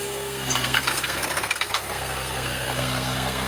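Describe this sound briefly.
Crawler bulldozer's diesel engine working steadily.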